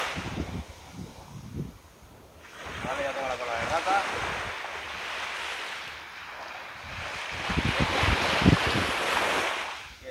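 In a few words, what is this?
ocean waves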